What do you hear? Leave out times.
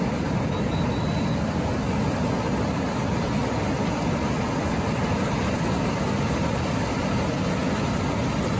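Ocean surf: waves breaking and foamy water washing in over a rocky shore, a steady rushing noise with no pauses.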